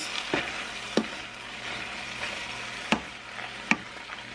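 Tomato sauce sizzling and simmering in a nonstick frying pan, with a few sharp taps of the spatula against the pan.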